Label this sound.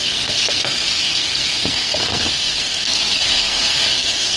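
frying food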